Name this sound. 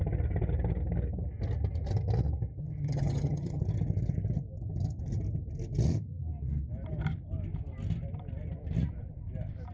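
car engine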